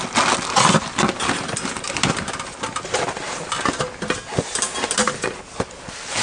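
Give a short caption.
Food sizzling steadily in a frying pan on a wood-fired camp stove.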